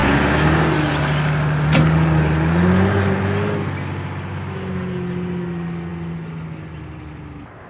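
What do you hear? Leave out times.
A road vehicle's engine accelerating past and away. Its pitch rises, drops as if at a gear change, rises again.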